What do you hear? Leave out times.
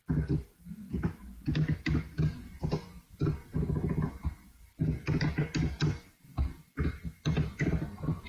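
Computer keyboard typing: quick runs of keystrokes broken by short pauses, as an email address is keyed in.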